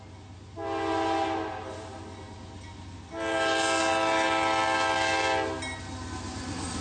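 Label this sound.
freight train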